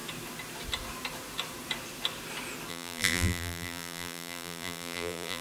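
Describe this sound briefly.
Antique German B.W.L. mantel clock ticking faintly, with scattered sharper clicks.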